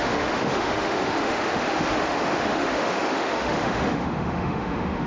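Ocean surf breaking on a beach, a steady rush of waves; the higher hiss thins out about four seconds in.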